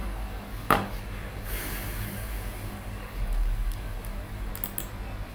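A few clicks and taps from working a computer while writing notes on screen: two louder taps about a second apart at the start, then a quick cluster of sharp clicks near the end as strokes are undone, over a low steady hum.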